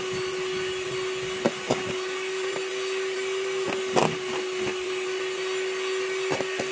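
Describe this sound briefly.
Electric hand mixer running steadily at high speed, its beaters whipping egg-white boiled icing in a stainless steel bowl. Its motor whines on one steady tone, and the beaters knock against the steel bowl a few times.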